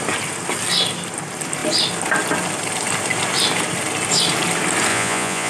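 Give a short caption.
Keema and pea curry simmering in a pot, a steady low bubbling with scattered small pops.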